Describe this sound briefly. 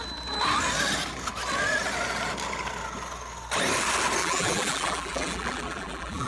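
Traxxas X-Maxx 8S RC monster truck's brushless electric motor whining and its tyres rushing over asphalt in four bursts of driving, run with one tire blown wide open.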